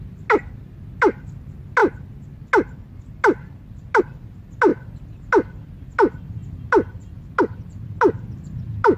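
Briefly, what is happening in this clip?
Recorded 'ayam tembaga' bird call used as a trapping lure, played over a bird-trap amplifier.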